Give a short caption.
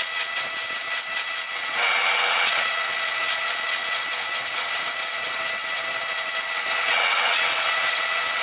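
AC TIG welding arc on aluminum buzzing steadily with an even hiss.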